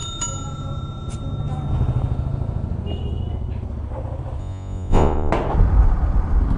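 Sharp metal clinks, one ringing on for a couple of seconds, as the tyre inflator's air hose and fittings are handled. About four and a half seconds in, a KTM Duke 390's single-cylinder engine runs steadily under wind noise as the bike is ridden.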